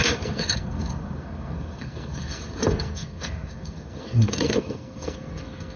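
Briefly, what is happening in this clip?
Scattered metallic clinks and knocks from a steel driveshaft half being handled and lifted into place under the car.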